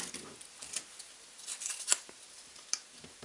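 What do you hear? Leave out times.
Irregular short scraping, snipping and crinkling strokes from thin wood veneer and masking tape being handled and cut with a scalpel on a cutting mat. The strokes come in scattered clusters.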